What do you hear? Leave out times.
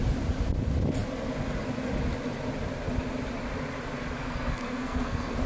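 A steam train approaching along the line.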